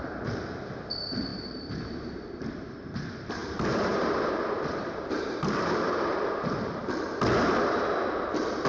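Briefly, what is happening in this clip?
A squash rally.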